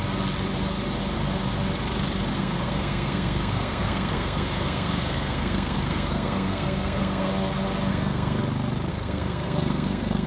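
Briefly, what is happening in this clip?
AgustaWestland AW139 helicopter running on the ground with its rotors turning: steady turbine whine over dense rotor noise.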